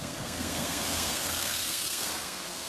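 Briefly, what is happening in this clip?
A lone locomotive running light through a station.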